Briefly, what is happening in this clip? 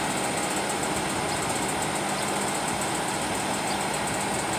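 An engine idling steadily, a continuous even drone with a faint hum and hiss.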